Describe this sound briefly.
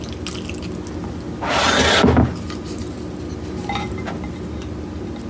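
Ramen noodles lifted out of the soup with wooden chopsticks and let fall back into the bowl: faint drips and small clicks of chopsticks against the noodles and bowl.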